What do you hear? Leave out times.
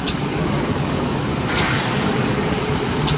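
Steady running noise of a CNC grinding machine and its coolant system: a low hum under an even hiss, with a few faint light ticks.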